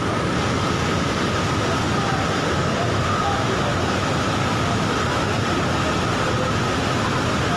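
Swat River in flood: a steady, unbroken rush of fast, muddy floodwater surging over its banks.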